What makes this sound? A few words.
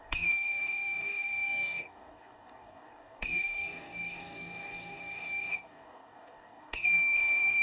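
buzzer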